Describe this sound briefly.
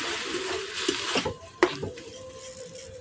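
Metal spatula stirring spinach and dal in a metal kadai, scraping the pan and striking its side with sharp clinks several times.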